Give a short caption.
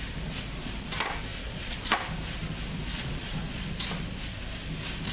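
Potato slices being cut on a handheld crinkle-cut slicer.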